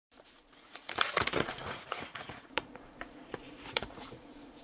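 Shiny plastic stand-up food pouches crinkling and rustling as they are handled, with sharp crackles among the rustle.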